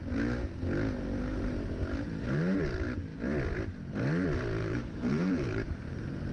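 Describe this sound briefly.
Racing quad (ATV) engine heard close on board, revving up and falling back over and over as the throttle is opened and closed around a dirt motocross track.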